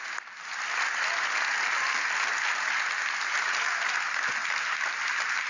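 A few scattered claps, then a large crowd breaks into dense, steady applause about half a second in.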